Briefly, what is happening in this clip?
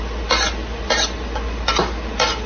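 Metal spoon scraping and knocking against a stainless steel skillet as sautéed ground-meat filling is scraped out into a mixing bowl: a string of irregular clinks and scrapes.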